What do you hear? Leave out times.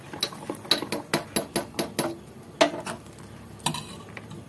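A steel spoon stirring thick moong dal batter in a plastic bowl, with irregular light clicks and taps of the spoon against the bowl.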